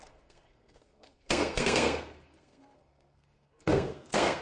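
Bren light machine gun firing blanks in short bursts, each shot trailing off in echo: a quick burst about a second in, then a longer string of shots from about three and a half seconds in.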